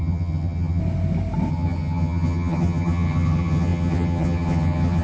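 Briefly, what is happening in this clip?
Prameks diesel multiple unit rolling into the station, its steady engine drone growing louder as it draws closer.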